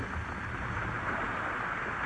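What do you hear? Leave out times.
Underwater rumbling and hissing of lava meeting seawater.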